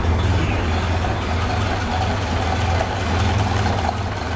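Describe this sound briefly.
1929 Model A Ford's rebuilt four-cylinder flathead engine running steadily at idle on its first run after the rebuild, sounding pretty good.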